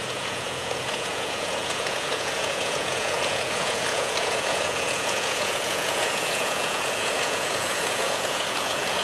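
Model train of several diesel locomotives running along the track, a steady mechanical whirring rumble that grows slightly louder as it passes close by.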